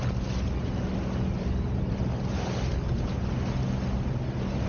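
Sea-Doo personal watercraft engine running steadily at slow trolling speed, a constant low hum, with wind buffeting the microphone and water washing in the wake.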